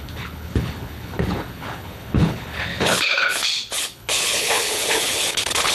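A few light knocks, then an aerosol can of brake cleaner sprayed onto a truck's rear disc brake: a loud hiss starting about three seconds in, with two short breaks, then a long continuous spray.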